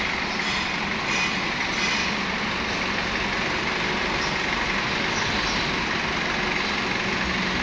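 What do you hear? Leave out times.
Engine of a 1.5-tonne counterbalance forklift running steadily at low speed as the truck is driven slowly through a cone course.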